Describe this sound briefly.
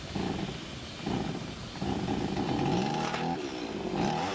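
Two-stroke chainsaw being pull-started: a few quick pulls of the starter cord.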